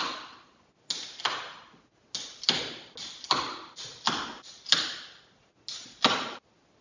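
Metal beer cans being handled: a quick, irregular series of sharp clicks and knocks, roughly two a second, that stops shortly before the end.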